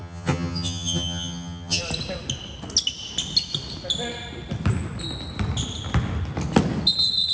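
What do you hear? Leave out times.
Basketball game on a hardwood gym floor: the ball bouncing in repeated sharp thuds, sneakers squeaking in short high chirps, and players calling out, all echoing in the large hall.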